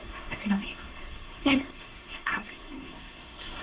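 Samosas frying in a kadai of hot oil, a faint steady sizzle, under quiet murmured voices.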